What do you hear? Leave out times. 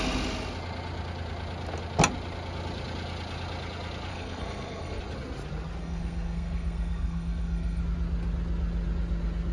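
The 1994 Daihatsu Hijet truck's 660 cc three-cylinder engine idling steadily.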